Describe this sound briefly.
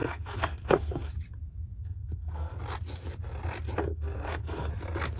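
Paper being trimmed: white border strips cut off a sheet of lace-patterned paper. Short snips and paper rubbing come in an irregular run.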